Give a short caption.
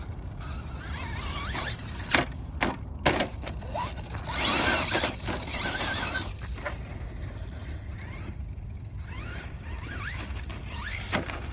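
Traxxas Slash 2WD brushless RC monster truck driving over packed crushed-seashell dirt: scattered crunching and scraping of its tyres on the shells, with short high motor whines as it accelerates.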